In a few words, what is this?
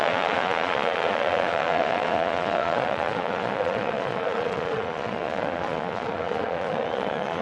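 crowd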